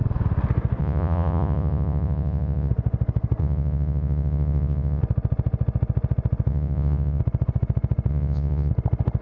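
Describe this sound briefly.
Bajaj Dominar 400's single-cylinder engine running at low revs, its exhaust pulsing in a steady, even beat as the bike rolls slowly onto a gravel track.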